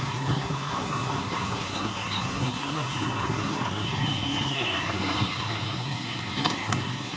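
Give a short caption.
JCB 3DX Eco backhoe loader's diesel engine running steadily while its backhoe arm digs and swings wet earth.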